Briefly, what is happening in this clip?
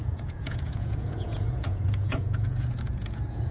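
Pliers squeezing a spring hose clamp back onto the small coolant return hose at the expansion tank.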